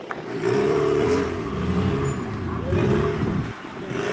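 Rock crawler buggy's engine revving in bursts while it climbs over boulders, with one surge about a second in and another about three seconds in.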